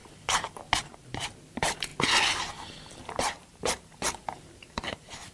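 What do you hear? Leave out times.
A person eating from a bowl with a spoon: chewing, lip smacks and slurping sips, heard as a run of short irregular clicks and smacks.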